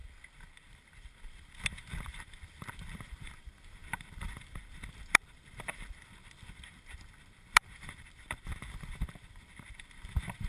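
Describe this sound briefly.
Cube LTD Pro hardtail mountain bike descending a dirt forest trail at speed: a steady low rumble of the tyres over the ground, with frequent sharp clicks and knocks as the bike rattles over bumps.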